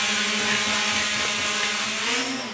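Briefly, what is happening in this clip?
Small toy quadcopter drone hovering, its four motors and propellers giving a steady, smooth whir with a high whine.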